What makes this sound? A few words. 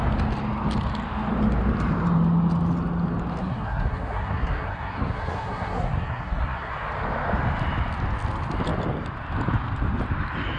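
traffic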